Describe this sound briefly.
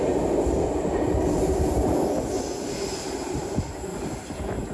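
Sydney Trains electric suburban train departing an underground platform.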